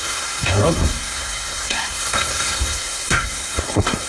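Pork fillet pieces sizzling as they sear in hot oil in a stainless steel saucepan, with a metal utensil clicking against the pan a few times as the pieces are turned, and a louder knock near the end.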